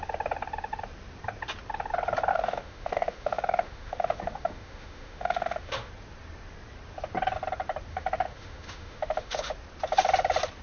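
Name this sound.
weasel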